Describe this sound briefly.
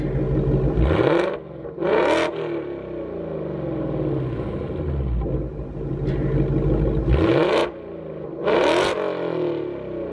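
2024 Ford Mustang GT's 5.0 V8 idling through a new Corsa cutback exhaust, blipped repeatedly in short rev bursts, often in pairs, each climbing sharply and falling back to idle. The exhaust is in quiet mode first and in sport mode later on.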